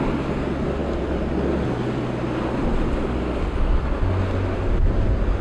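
Steady rushing noise of surf and wind. Underneath it, low held bass notes step to a new pitch every second or two.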